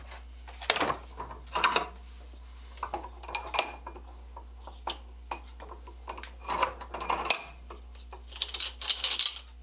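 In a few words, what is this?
belt file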